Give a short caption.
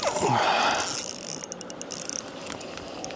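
Fishing reel working against a hooked fish.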